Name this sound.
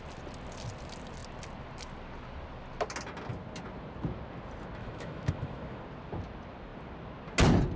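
surf, knocks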